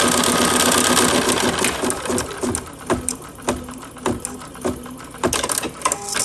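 Computerized embroidery machine stitching a tack-down line through fabric and batting: a fast, steady run of needle strokes over a motor tone for about two and a half seconds, then slower single clicks a little over half a second apart.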